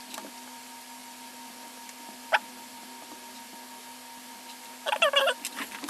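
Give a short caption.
Small parts of a Fitbit Charge 3 being handled and slid back together by hand.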